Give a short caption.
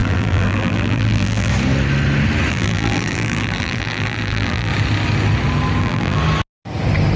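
Motor vehicle engine running steadily at close range with road and traffic noise from a slow-moving convoy of cars, vans and motorcycles.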